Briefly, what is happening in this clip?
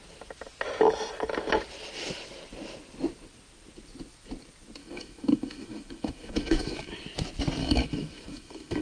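A cardboard toy box being handled and moved about on a table.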